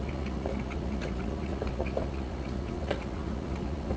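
A person chewing a mouthful of spicy instant noodles, with soft wet mouth sounds and a few faint clicks, over a low steady room hum.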